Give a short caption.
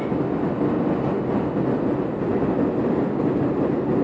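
Steady jet airliner cabin noise beside a turbofan engine in flight.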